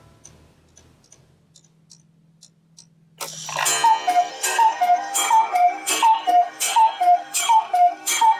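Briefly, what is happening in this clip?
Black Forest cuckoo clock calling.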